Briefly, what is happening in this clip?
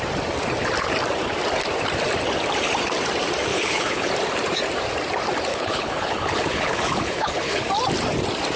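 Shallow sea water washing and sloshing over a rocky reef flat, with surf breaking beyond it: a steady wash with scattered small splashes and clicks.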